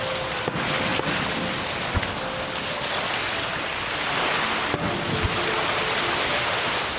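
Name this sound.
fireworks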